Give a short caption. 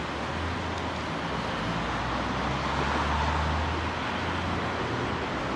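Road traffic on a city street: cars passing, a steady hum of engines and tyres.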